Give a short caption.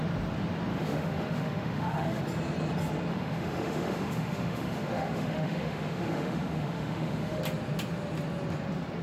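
Steady running rumble and hum of a moving DART light-rail train heard from inside the car, with faint voices.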